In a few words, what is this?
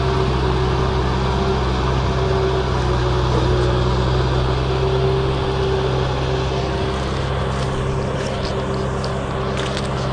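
tractor engine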